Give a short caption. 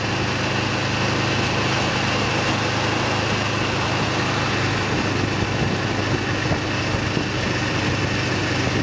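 Kawasaki EN 500's parallel-twin engine running steadily while cruising in fifth gear, under a constant rush of wind and road noise.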